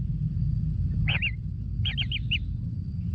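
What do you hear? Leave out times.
Kingfisher nestling calling in the nest burrow.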